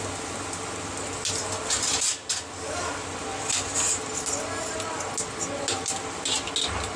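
Whole dried red chillies frying in hot oil in a kadhai for a tadka, crackling with sharp, irregular pops. A metal spoon stirs against the pan near the end.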